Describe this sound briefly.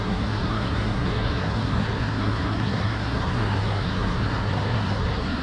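Steady drone of a jump plane's engine with airflow rushing through the cabin, a low hum holding level under the noise.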